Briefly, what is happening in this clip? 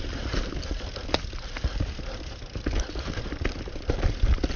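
Mountain bike ridden down a dirt and leaf-covered forest singletrack: tyres rolling with a steady rumble, the chain and frame rattling, and frequent sharp knocks as it hits roots and rocks.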